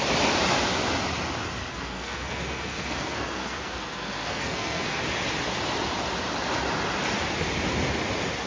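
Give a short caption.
Small sea waves breaking and washing in close by, a steady surf noise that swells and eases.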